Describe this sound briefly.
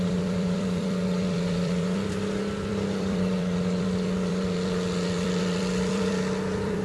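Liebherr 952 crawler excavator's diesel engine running steadily under working load, its pitch dipping and rising slightly as the machine digs and swings.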